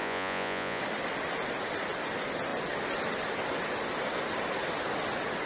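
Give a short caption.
Muddy floodwater rushing in a fast torrent, a loud, steady rush of water.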